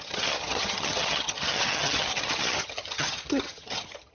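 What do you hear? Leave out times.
Small plastic bags of diamond painting drills crinkling as they are handled and pulled out in a bundle.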